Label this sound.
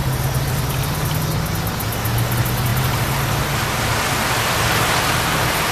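waterfall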